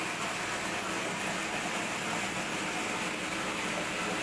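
Plastic-waste shredding machine running steadily: a constant motor hum over a dense mechanical noise, unchanging throughout.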